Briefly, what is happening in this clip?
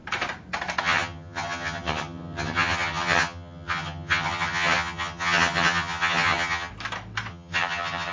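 Computer keyboard being typed on in quick bursts of clicks with short pauses between them.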